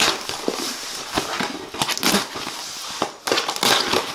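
A cardboard box and its packing being handled and opened by hand: irregular rustling and crinkling, with several sharper scrapes.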